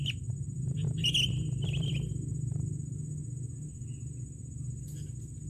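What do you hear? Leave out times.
Recorded sooty-headed bulbuls (kutilang) calling in repeated bursts of quick chirps, played as a bird-lure track.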